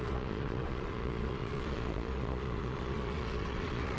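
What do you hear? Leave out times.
Motorcycle engine running at a steady cruising speed, a constant drone with road and wind noise over it.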